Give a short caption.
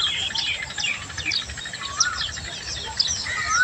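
Birds calling and chirping in the background. One bird repeats a short rising-and-falling call.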